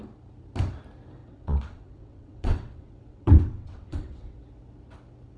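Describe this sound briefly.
Aluminium underarm crutches knocking on a hard floor as someone walks on them, mixed with her steps.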